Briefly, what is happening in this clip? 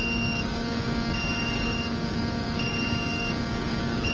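Radio-controlled model airplane's motor and propeller running in flight, heard from on board with rushing air.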